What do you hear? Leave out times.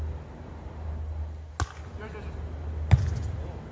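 A volleyball being hit back and forth in a rally.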